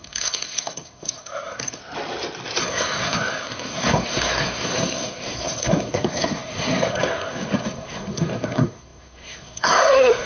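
Packing peanuts and packaging rustling and crinkling as hands rummage through a box, irregular with many small clicks. About nine seconds in, a short, loud exclamation that falls in pitch.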